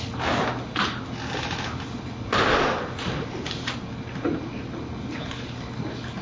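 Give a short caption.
Sparse handling noises at tables: short knocks and rustles of paper slips, pencils and chairs as ballots are written and folded.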